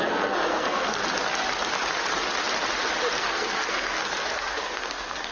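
Theatre audience applauding, a dense patter of many hands clapping that slowly dies away near the end.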